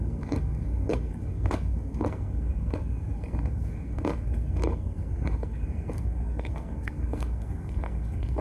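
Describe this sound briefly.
Close-miked crunching of Russian chalk being bitten and chewed.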